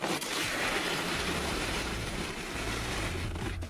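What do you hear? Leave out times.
Snowboard edge scraping and crunching over hard, icy snow on a steep slope, a steady rough scrape with two brief breaks.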